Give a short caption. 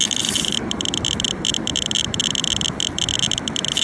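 RadiaCode 102 scintillation radiation detector clicking rapidly in a dense, steady stream of high-pitched counts. It is held against uranium-bearing copper shale reading about one microsievert per hour, and the fast click rate is the sign of elevated radiation.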